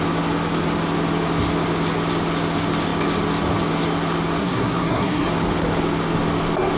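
Salt shaken from a container into a pan of sauce: a quick run of light rattling shakes over about two seconds, then a light knock near the end as the container is set down on the counter, all under a steady electrical hum.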